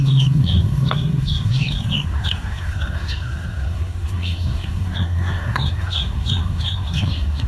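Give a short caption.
A group of domestic ducklings peeping: many short, high chirps in quick runs.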